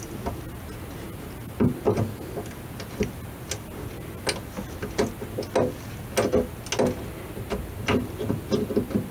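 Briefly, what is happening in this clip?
Frets being pulled from a guitar fingerboard with fret-pulling nippers: irregular sharp clicks and small metallic snaps as the jaws grip and lever the fret wire out of its slots.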